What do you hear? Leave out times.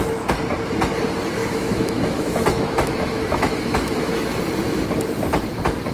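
Hankyu electric commuter train running past at close range.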